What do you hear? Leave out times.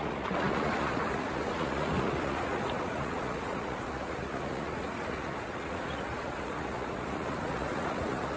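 Ocean waves breaking and washing up the beach.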